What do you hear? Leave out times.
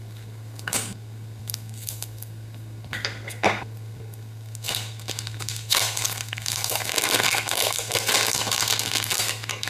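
Hands handling plastic slime packaging.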